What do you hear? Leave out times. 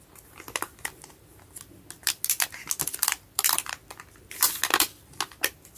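Smartphone packaging handled by hand: irregular rustling and crinkling of plastic film and cardboard.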